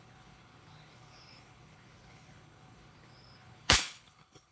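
A single shot from a Daisy 880 multi-pump air rifle charged with seven pumps, a sharp crack about four seconds in that is the loudest thing heard and fades within half a second. Before it, a faint outdoor background with short high chirps.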